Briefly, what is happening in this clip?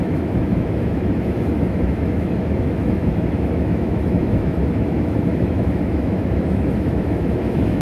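Steady tyre and road noise of a car driving at speed, heard from inside the cabin.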